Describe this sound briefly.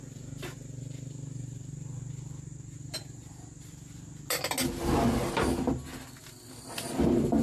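Scattered knocks and clatter of building materials being handled and pulled apart during demolition.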